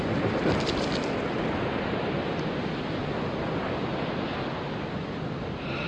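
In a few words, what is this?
waves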